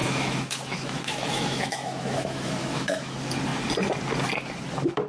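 Close-miked mouth sounds of chewing bread and gulping milk from a glass, with many small wet clicks, and a sharp knock about five seconds in as the glass is set back down on the table.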